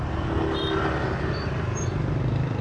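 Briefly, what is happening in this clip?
Steady low rumble of motor-vehicle traffic, with faint scattered higher tones over it.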